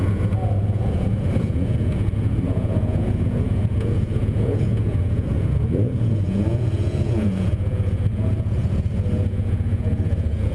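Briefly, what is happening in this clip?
Euro Rod race car's engine heard from inside its cabin, running with a steady low drone and revving up and down again and again.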